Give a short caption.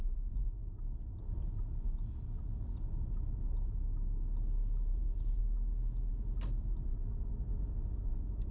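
Steady low rumble of road and engine noise inside a moving car's cabin.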